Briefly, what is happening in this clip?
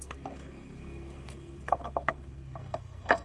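Vintage Belknap Bluegrass claw hammer, newly fitted with an ebony handle, driving nails into a wooden board.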